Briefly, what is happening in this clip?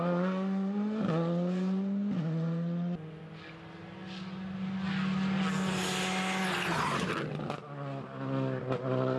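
Škoda Fabia rally car's turbocharged four-cylinder engine revving hard at stage speed, its pitch climbing and dropping over and over through gear changes and corners, with tyre squeal.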